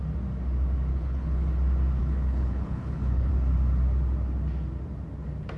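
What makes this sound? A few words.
rumble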